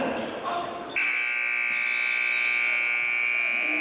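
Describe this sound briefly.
Basketball dribbling on a hardwood gym floor among crowd voices.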